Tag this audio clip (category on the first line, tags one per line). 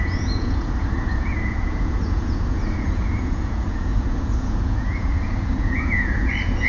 Soundscapes > Nature
alice-holt-forest
natural-soundscape
phenological-recording